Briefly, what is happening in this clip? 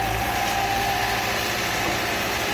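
Komatsu skid steer's diesel engine running under shifting load as its grapple tears into an old camper.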